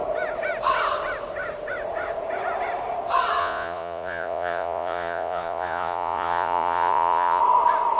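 Crows cawing over and over, with louder caws about a second and a half and three seconds in, over a steady eerie tone that rises slightly partway through.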